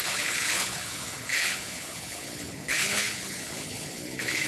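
Motorcycle engines running, revved up and down, with two louder rev bursts about a second and a half and three seconds in.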